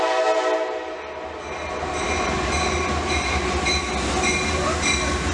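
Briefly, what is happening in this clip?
CSX freight train's diesel locomotive horn sounding two long blasts back to back. After the blasts, the locomotive runs with a low, steady rumble as it approaches.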